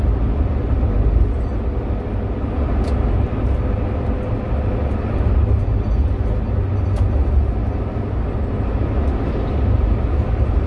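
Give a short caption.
Steady low rumble inside a car's cabin cruising at highway speed: tyre, road and engine noise.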